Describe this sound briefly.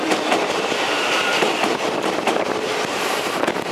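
Odakyu electric commuter trains running through the junction's points: continuous wheel clatter over rail joints.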